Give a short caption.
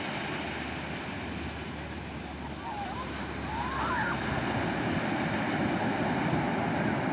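Pacific Ocean surf breaking and washing up a sandy, rocky beach.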